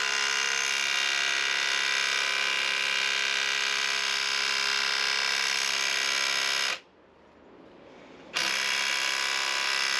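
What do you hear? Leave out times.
Impact wrench turning the screw of a ball joint press, pressing an upper ball joint into a control arm.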